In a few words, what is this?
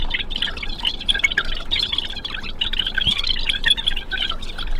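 curling iron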